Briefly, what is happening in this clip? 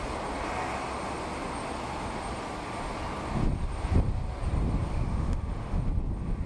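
Steady jet aircraft engine noise across the ramp, with a faint high whine.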